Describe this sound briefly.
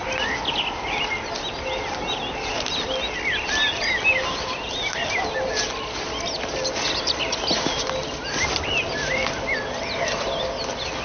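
Dawn chorus on open meadowland: many songbirds chirping and warbling together, with a soft low note repeating steadily underneath. A few sharp clicks cut through.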